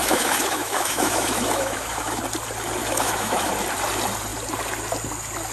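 Shallow, fast-flowing river water rushing steadily over its bed.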